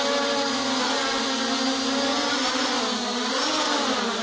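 Small quadcopter's electric motors and propellers buzzing steadily in flight, with the pitch dipping and then rising about three seconds in.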